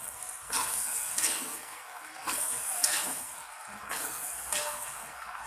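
Steel spatula stirring and scraping chicken with taro stems and leaves around a wok, a scraping stroke about every second, over a steady sizzle from the hot pan.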